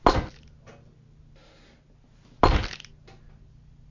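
Two sharp impacts about two seconds apart, each loud and sudden with a short ringing tail.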